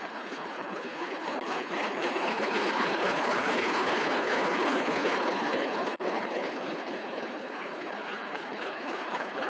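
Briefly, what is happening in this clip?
Freight train of open-top hoppers, tank cars and covered hoppers rolling past close by: steel wheels clattering over the rail joints and the cars rattling.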